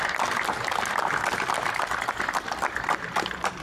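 Crowd applauding, many hands clapping at once; the clapping thins out near the end.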